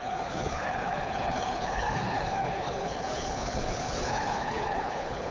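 Loud steady rush of water pouring through a water-slide loading pool, mixed with the echoing din of an indoor waterpark.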